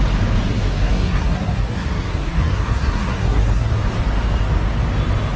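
Steady city street noise: a low rumble of road traffic, with no single event standing out.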